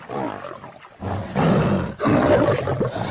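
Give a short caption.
Male lion roaring in several short bursts.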